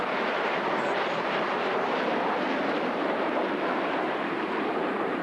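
Formation of jet aircraft flying past, a steady, even jet engine noise with no rise or fall.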